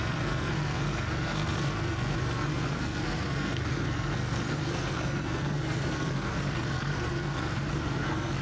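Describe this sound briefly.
Small motorboat's engine running steadily at cruising speed, a loud even hum heard from on board.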